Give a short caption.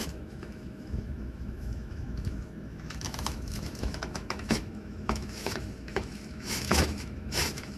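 Blue nylon cat tunnel crinkling and rustling in irregular bursts as a cat moves in and against it.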